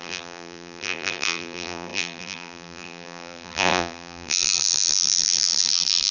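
Hand ratchet wrench clicking rapidly and evenly, about eight clicks a second, starting about four seconds in, as bolts on a transmission case are run down. Before that, a few light scattered clicks and taps of parts being handled.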